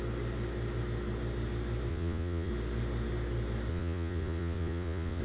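Electric hair trimmer running with a steady buzz while it cleans up the nape below a fade's lowest guideline.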